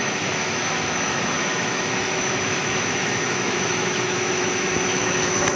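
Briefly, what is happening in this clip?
Roll-to-roll flexographic printing machine running steadily: a constant mechanical noise with a high, steady whine and a low hum.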